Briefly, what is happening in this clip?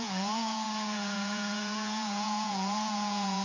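Chainsaw running hard while cutting through anjili (wild jack) wood, its pitch wavering and dipping now and then under the load of the cut.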